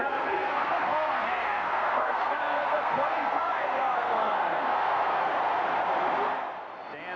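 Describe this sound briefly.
Stadium crowd cheering and yelling, many voices at once, loud throughout.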